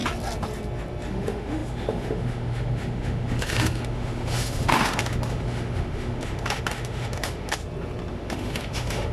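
Handling of packaged snacks in a cardboard box: scattered clicks and crinkles of plastic-wrapped cup noodle containers and chip bags, with a louder rustle about four and again four and a half seconds in, over a steady low hum.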